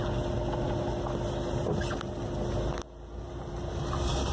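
Engine and road noise of a moving vehicle: a steady low rumble with a constant hum. The sound drops off abruptly about three seconds in, then builds back up.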